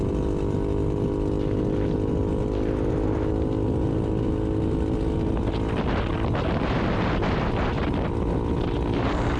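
2022 Honda Navi's small single-cylinder four-stroke engine running at a steady cruising speed, with heavy wind noise on the microphone. The engine's even note fades back under the wind a little past halfway.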